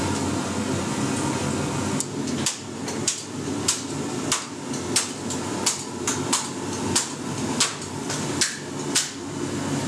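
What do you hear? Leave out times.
Repeated hard knocks and some clatter over a steady low rumble.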